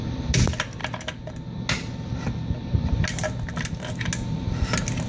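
Metallic clicks and clinks of vise grips clamped on a hot tub pump motor's shaft as the shaft is cranked clockwise to free a rust-seized impeller: two sharp clicks, then a run of quicker clicks over the last couple of seconds.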